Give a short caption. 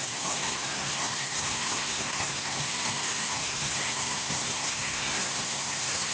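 Heavy rain mixed with hail pouring down, a dense, steady hiss of drops and hailstones striking the ground.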